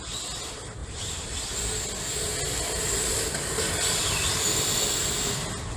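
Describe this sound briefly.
Yokomo Drift Master rear-wheel-drive RC drift cars sliding across a polished stone floor: a steady hiss of tyres scrubbing sideways under the whine of their electric motors.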